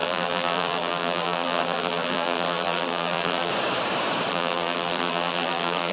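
Fast-flowing river rushing over shallow rapids: a steady, even rush of water.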